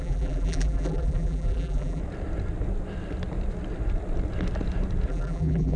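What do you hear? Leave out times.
Wind buffeting a chest-mounted action camera's microphone over the low rumble of a Specialized Stumpjumper 6Fattie mountain bike rolling along a dirt trail.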